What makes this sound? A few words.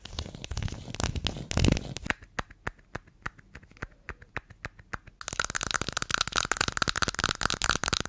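ASMR triggers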